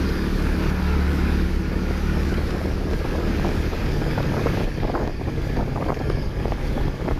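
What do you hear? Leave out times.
Motorcycle engine running while being ridden.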